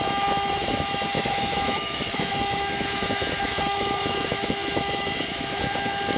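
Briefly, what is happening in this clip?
CNC spindle running steadily with a constant whine while its engraving bit cuts traces into a copper-clad circuit board, over a continuous rough, crackling cutting noise.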